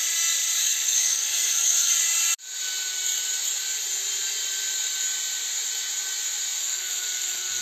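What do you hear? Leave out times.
A machine's motor runs with a steady hum and a high whine, its pitch wavering slightly, cut off abruptly several times.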